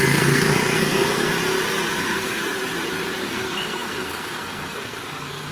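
Small motor scooter pulling away, its light engine hum fading steadily as it rides off into the distance.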